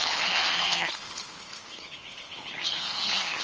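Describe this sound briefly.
Calico cat meowing at a person again and again.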